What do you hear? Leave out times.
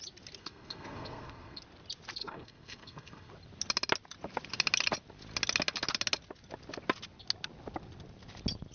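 Scattered metallic clicks and knocks as the parts of a Suzuki engine's cylinder head and rocker gear are handled on a wooden bench, with short bursts of rubbing as a cloth wipes the head.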